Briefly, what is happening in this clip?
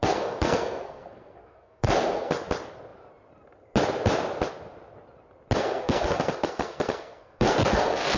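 Allevi 48-shot, 20 mm pressed-tube firework cake firing.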